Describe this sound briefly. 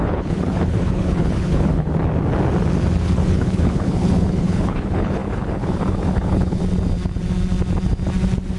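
DJI F450 quadcopter's four motors and propellers humming steadily, picked up by the camera on board, with a slight wavering in pitch as the motors adjust. Gusty wind buffets the microphone.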